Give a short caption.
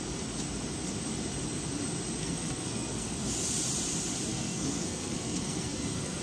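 Long Island Rail Road electric multiple-unit train pulling out of the station: steady running noise under a constant high whine.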